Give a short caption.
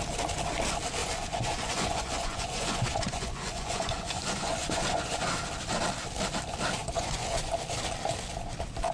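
A steady mechanical buzz holding one pitch, with dense rapid rattling over it, like a small machine running.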